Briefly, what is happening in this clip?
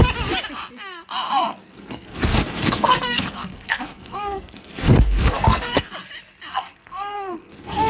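Baby laughing in repeated bouts of belly laughs with short pauses between them, while clear plastic sheeting crinkles as it is waved in front of him.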